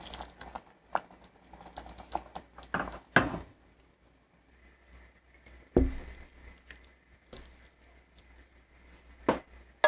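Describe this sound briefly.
Wooden spoon stirring collard greens in broth in a stainless steel pot.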